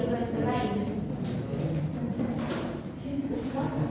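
Indistinct talking, mainly a female voice, among students in a classroom.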